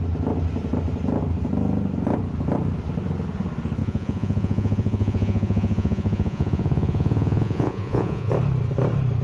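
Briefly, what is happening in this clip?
Single-cylinder engine of a Yamaha NMAX v1 scooter, built up to 230cc with a JVT cylinder head and JVT exhaust pipe, running loudly and revved up several times.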